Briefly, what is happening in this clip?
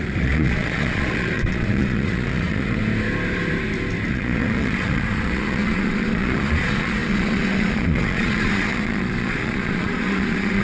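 A fishing boat's engine runs steadily under way with a low hum, while water rushes along the hull.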